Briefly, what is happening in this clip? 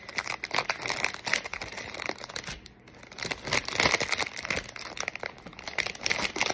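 Plastic packaging being handled and opened by hand, crinkling and rustling irregularly.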